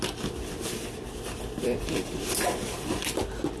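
Soft rustling and a few light clicks as a pair of plastic Beats headphones is picked up and handled.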